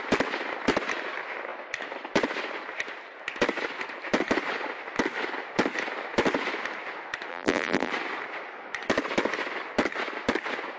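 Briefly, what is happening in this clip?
Fireworks display going off.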